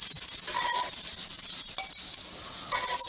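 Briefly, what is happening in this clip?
Salmon fillets sizzling in olive oil and butter in a cast-iron skillet, the sizzle slowly dying down with the pan off the heat. A metal spatula scrapes and clinks a few times as it lifts the fillets out.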